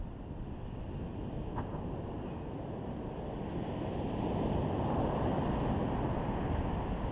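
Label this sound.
wind and surf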